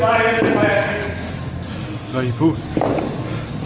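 Rubber bumper plates knocking as they are pulled off a barbell's steel sleeve and set down. There are two sharp knocks, about half a second in and about three seconds in.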